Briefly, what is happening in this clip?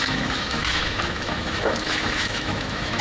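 Thick tomato sauce with potatoes and onions simmering faintly in a pot: soft, irregular crackles and pops.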